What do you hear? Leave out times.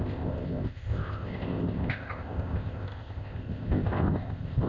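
Wind buffeting the camera microphone as an enduro mountain bike descends a dirt forest trail at speed, with the tyres rumbling over the dirt.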